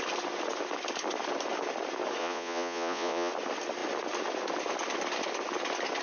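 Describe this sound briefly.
Roughing gouge cutting into an octagonal scrap-wood blank turning on a foot-powered spring pole lathe: a fast, even, scratchy chatter of tiny clicks as the edge strikes the blank's corners.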